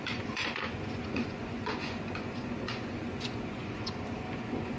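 Tableware clinks during a meal: wooden serving utensils and fingers knocking against plates as noodles are served, a few sharp separate clicks with the loudest close pair just under a second in.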